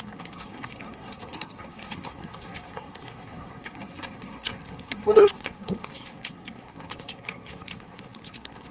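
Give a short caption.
Close-miked eating of whole boiled masala eggs: chewing with many small mouth clicks and smacks throughout.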